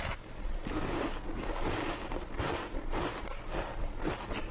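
Close-miked biting and chewing of a hard chunk of buckwheat freezer ice: a crack as it is bitten off near the start, then irregular crunching, with sharp cracks again about three and a half and four and a half seconds in.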